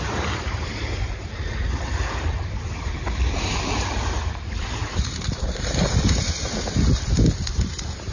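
Wind buffeting the microphone with a low rumble, over small waves lapping on a sandy shore. The gusts are heaviest about six and a half seconds in.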